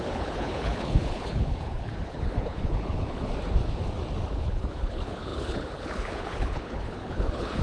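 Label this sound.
ocean waves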